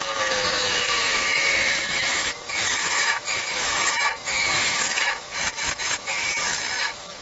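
Bowl gouge cutting the inside of a spinning yew bowl on a wood lathe: a continuous shearing noise of wood being cut, broken by several short gaps, that stops suddenly at the very end.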